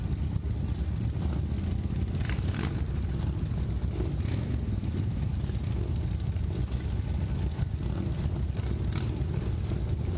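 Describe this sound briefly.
Several motorcycles idling together in a steady low rumble, the camera's own bike loudest, with a few faint clicks.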